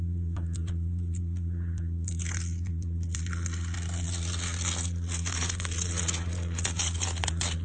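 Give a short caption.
Protective tape being peeled off the edges of a new tractor's mesh grille, tearing away in several spells with pauses between.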